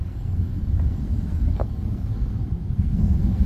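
Low, steady rumbling noise on the microphone, with a few faint clicks about one and a half seconds in.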